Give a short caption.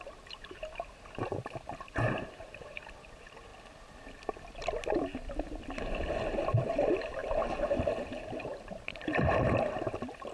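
Water sloshing and gurgling against a GoPro held in the water while snorkeling, muffled and hollow, with several louder surges and a few sharp knocks.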